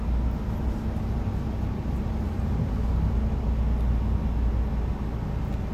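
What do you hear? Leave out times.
Steady low rumble of a passenger van's engine and running noise, heard from inside the cabin.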